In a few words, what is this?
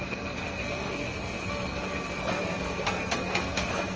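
machine noise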